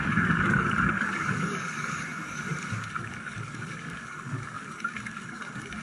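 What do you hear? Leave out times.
A scuba diver breathing through a regulator underwater.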